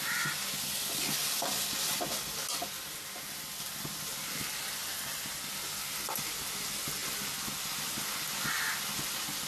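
Onions and tomatoes frying in oil in a steel kadai over a gas flame, with a soft steady sizzle. A steel spoon stirs and scrapes against the pan, making a few sharp clinks; the loudest comes about two and a half seconds in.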